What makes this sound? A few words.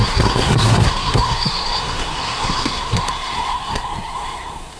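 mountain bike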